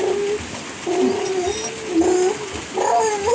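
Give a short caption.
A young girl crying softly.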